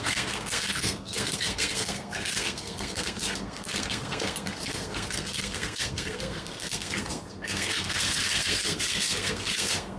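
Pastry brush stroked quickly back and forth over plastic food-dehydrator trays, greasing them with vegetable oil: a run of short, light scratchy strokes that grows busier near the end.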